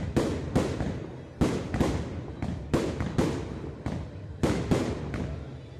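Aerial fireworks bursting in quick succession: sharp bangs about two a second, each trailing off in a short echo, with a brief pause near the end.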